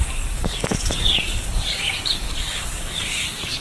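Birds chirping on and off, short high calls with a brief rapid trill about a second in. A few soft knocks near the start and a low rumble sit underneath.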